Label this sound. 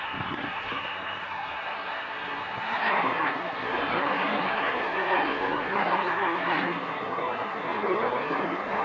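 jet airliner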